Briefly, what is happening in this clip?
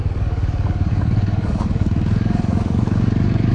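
Motorcycle engine running on the move, its pitch rising and falling with the throttle.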